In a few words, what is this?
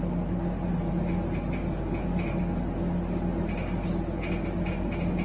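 marker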